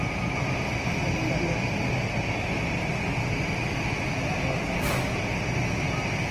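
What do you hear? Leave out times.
Airbus A320-family airliner's twin jet engines at idle as it taxis in: a steady high whine over a low rumble.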